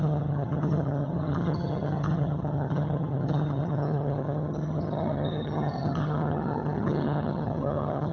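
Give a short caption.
Basketball game sounds in a gym: a ball bouncing on the hardwood court in repeated knocks, with voices of players and spectators calling out around it.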